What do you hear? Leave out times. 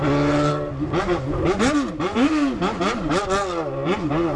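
Yamaha XJ6's inline-four engine through a straight-pipe exhaust, pulling steadily with its pitch slowly climbing.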